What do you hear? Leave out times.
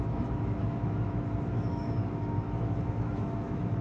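MTR M-Train heard from inside the carriage as it slows to a stop at the platform: a steady rumble of the running gear with a low hum.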